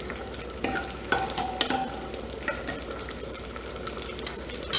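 Chopped garlic and ginger sizzling in hot ghee in a kadhai, a tadka being fried. A metal spatula scrapes and clicks against the pan now and then as it is stirred, the loudest scrape near the end.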